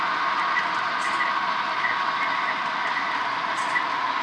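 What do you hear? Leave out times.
HO scale model freight train rolling along the track.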